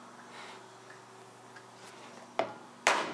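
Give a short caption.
Mallet blows on a wooden table foot, driving a threaded insert into its hole until it is seated.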